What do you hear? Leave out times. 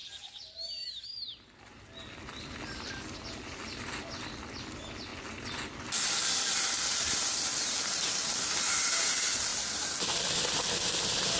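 A pot of cheonggukjang stew with tofu boiling hard.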